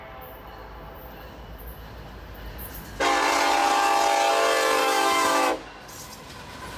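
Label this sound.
train horn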